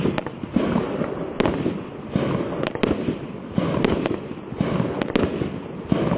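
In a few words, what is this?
firework cake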